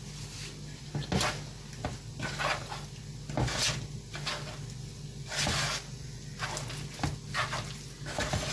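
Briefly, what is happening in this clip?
Hand mixing soft margarine, oil, corn starch and powdered sugar in a bowl: soft squishing and rubbing swishes, with irregular sharp taps and knocks on the bowl.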